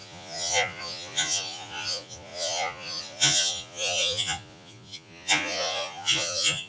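A slotted metal spoon stirs sugar syrup cooking in a stainless steel pot, in a series of irregular strokes against the pot with occasional clinks.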